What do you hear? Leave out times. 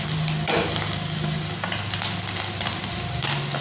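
Crumbled fish roe frying in oil in a nonstick kadai, sizzling steadily while a steel spoon stirs and scrapes through it, with frequent sharp clicks of the spoon against the pan.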